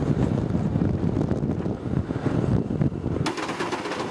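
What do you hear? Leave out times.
Olympia Looping roller coaster train running at speed over its steel track, heard from on board: a steady, loud rumble of the wheels on the rails.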